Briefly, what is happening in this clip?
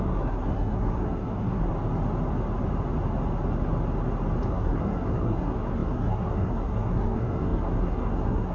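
Steady cabin noise of an Airbus A330-900neo in flight: an even rush of airflow and engine noise that holds constant.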